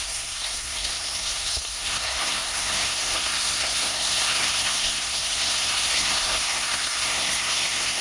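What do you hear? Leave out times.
Marinated chicken breast pieces sizzling steadily in hot cooking oil in a nonstick wok.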